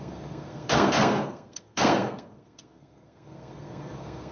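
Three 9mm pistol shots from an Arex Delta L Gen 2 drawn from a holster. Two come in quick succession about half a second in, and the third follows about a second later, each with a short ringing tail.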